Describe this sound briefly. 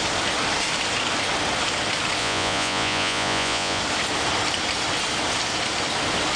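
Automatic facial tissue production line running: a steady, dense, hissing clatter of the conveyor and machinery, with a faint hum underneath.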